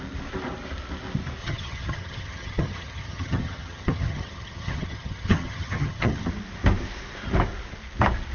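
Footsteps climbing a carpeted wooden staircase: soft, dull thuds about every two-thirds of a second, starting about two and a half seconds in.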